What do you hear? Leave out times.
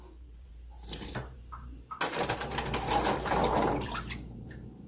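Water and liquid sounds in a kitchen.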